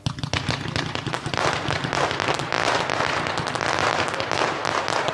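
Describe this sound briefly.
Lidl's Fantastic World firework battery firing.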